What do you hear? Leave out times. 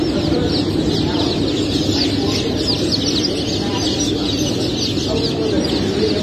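Hundreds of crossbred chicks peeping in plastic crates.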